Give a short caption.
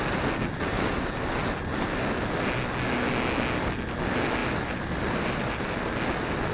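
Wind rushing over a camera riding on a small RC model plane in flight: a loud, steady rush.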